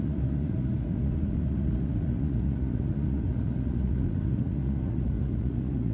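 Cabin noise of a Boeing 737 airliner in descent, heard from a window seat over the wing: the steady low roar of the turbofan engines and the airflow, with a faint steady whine above it.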